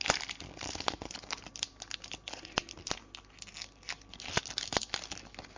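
Foil wrapper of a Panini Adrenalyn XL trading-card pack being torn open and crinkled in the hands: a quick, irregular run of sharp crackles.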